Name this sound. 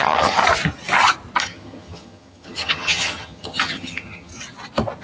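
paper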